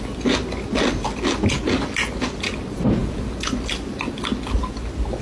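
A bite into a raw cucumber followed by chewing, heard as irregular crisp crunches about every half second.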